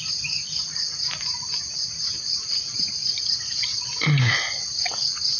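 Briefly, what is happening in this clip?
Steady high-pitched chorus of insects buzzing.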